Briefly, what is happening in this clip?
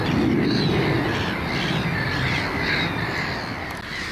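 Birds calling and chirping over a steady low rumble.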